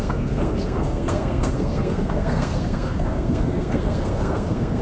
Concourse D, Georgia, USA - Waiting At The Gate
Waiting for a flight at gate D16 of the Hartsfield-Jackson Atlanta International Airport. You can hear all the typical airport sounds: lots of people walking back and forth, rolling suitcases, and various PA announcements from the surrounding gates.
This audio was captured with a special application that allows the user to disable all noise reduction and processing on the stock microphones of various android devices. The device used to capture the audio was a Moto G7 Play, and the resulting audio is surprisingly clear and lifelike. EQ was done in post to reduce some treble frequencies.